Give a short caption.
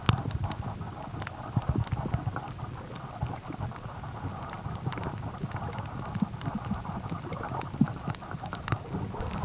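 Underwater sound picked up by a compact camera's microphone sealed in a soft plastic waterproof pouch: a steady, muffled low rumble with scattered clicks and knocks.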